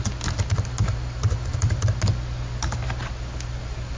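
Typing on a computer keyboard: a quick run of key clicks for about two seconds, then a few scattered clicks.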